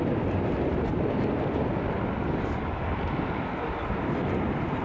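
Distant aircraft engines across an airfield: a steady, mostly low noise with no distinct tone or change.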